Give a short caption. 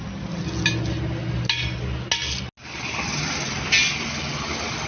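A few light metal clinks over a steady low engine hum. After a brief break, a steady hiss with a single sharp knock as the steel diesel tank is handled.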